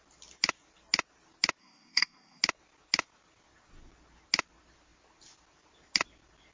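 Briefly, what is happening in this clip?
Computer mouse button clicking: nine sharp clicks, each a quick press-and-release double tick.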